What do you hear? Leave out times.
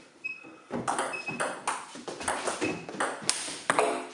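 Table tennis rallies: the celluloid-type ball clicking off the bats and the table in quick, irregular runs, with short breaks between points. Voices are heard now and then.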